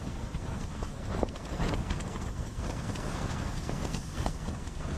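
Strong gusting wind buffeting the microphone: a deep, steady rush with irregular sharp flapping knocks through it.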